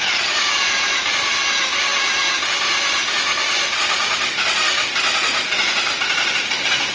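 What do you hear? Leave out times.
Mazda RX-8's 1.3-litre rotary engine cranking on the starter without catching.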